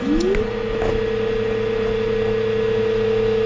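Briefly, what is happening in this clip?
Elegoo Saturn 4 Ultra resin printer's stepper motors moving during a print pause.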